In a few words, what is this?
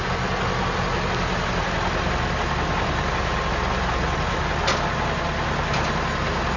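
bulldozer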